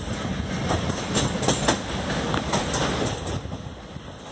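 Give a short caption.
Wheels of a passenger express train running at speed over the track, a continuous dense clatter of rail joints over the rumble of the coach, heard from an open coach doorway.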